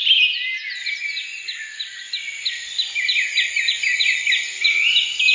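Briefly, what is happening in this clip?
Several songbirds chirping and singing at once, a dense tangle of high calls.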